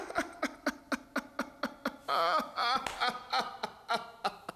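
A man laughing hard: a long run of quick, rhythmic ha-ha pulses, about four or five a second, with one longer drawn-out laugh a little past two seconds in.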